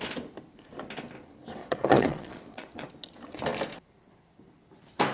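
Plastic car trim and light-housing parts being worked by hand, giving several short knocks and rattles, the loudest about one and a half seconds in. Near the end a quiet second is followed by one more clatter.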